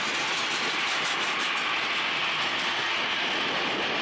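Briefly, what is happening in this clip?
Jet engines of a Boeing 737-600 running loud and steady as the airliner lands and rolls out.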